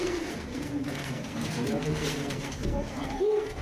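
Low, indistinct voices murmuring, with one short, louder voice sound about three and a half seconds in.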